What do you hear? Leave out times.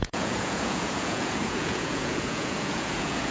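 Steady rushing of a stream running over rocks.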